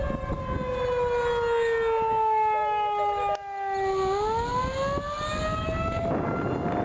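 Federal Signal 2001-SRNB electromechanical escape warning siren wailing during its test. Its pitch slides slowly down for about five seconds, then rises again. Strong wind buffets the microphone throughout.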